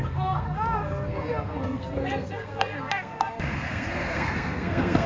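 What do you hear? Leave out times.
Several voices of spectators and players talking and calling out over one another on a soccer field.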